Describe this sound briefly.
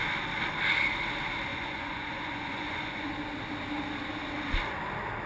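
Steady rush of wind across the microphone of a paraglider pilot's action camera in flight, with a faint low steady hum that comes and goes.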